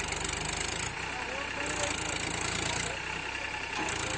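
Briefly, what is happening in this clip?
Powertrac 439 diesel tractor engine running hard under load as it tries to drag a loaded trolley out of mud.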